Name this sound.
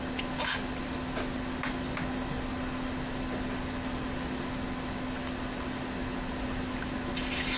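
budgie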